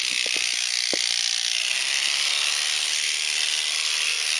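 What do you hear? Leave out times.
Electric shearing handpiece running steadily, high-pitched, as its cutter and comb cut through alpaca fleece.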